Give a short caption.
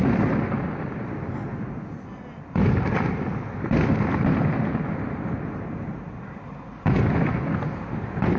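Aerial firework shells bursting.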